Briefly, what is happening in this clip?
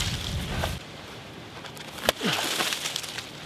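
Homemade 8-pound double-bit battle axe, forged from a pick axe head, chopping into a fallen log.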